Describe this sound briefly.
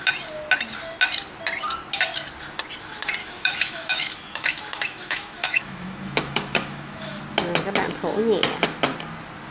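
Metal spoon clinking and scraping against a glass bowl while scooping rice porridge out. A few clicks come early.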